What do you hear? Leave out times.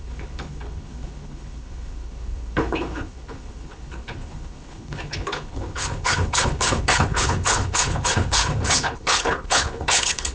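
Hand assembly of a homemade 2x72 belt grinder's tension and tracking arm.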